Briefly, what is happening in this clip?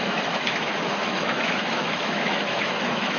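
Steady rushing noise with no pitch, unchanging throughout.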